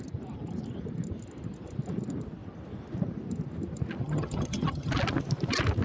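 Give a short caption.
Small metal battery-terminal hardware (bolts and washers) being handled and fitted.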